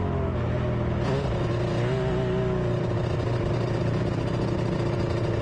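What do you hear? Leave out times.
Off-road vehicle's engine running steadily while driving over sand dunes.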